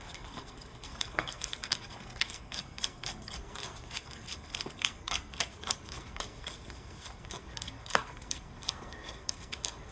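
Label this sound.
sandpaper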